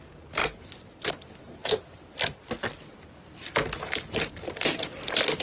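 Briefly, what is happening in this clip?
Blue slime being pressed, kneaded and squeezed by hand, giving off a dense, irregular run of sharp wet clicks and pops.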